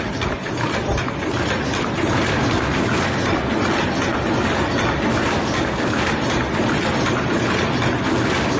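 2.5 oz paper cup forming machine running at production speed: a steady, dense clatter of rapid mechanical clicks and knocks from its indexing turret and moving parts.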